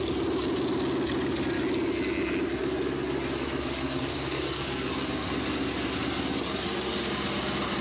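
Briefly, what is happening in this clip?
A 3.0-litre four-cylinder marine inboard engine running steadily on a stand, with its starter motor still engaged. It runs well.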